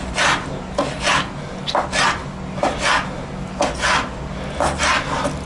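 Kitchen knife slicing squid into small strips on a wooden cutting board. The cuts are faint and soft, about one a second, each a quick double stroke of the blade through the flesh and onto the board.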